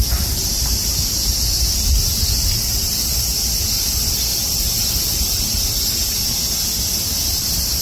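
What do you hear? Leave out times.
Night insects, crickets, chirping in a steady high-pitched chorus.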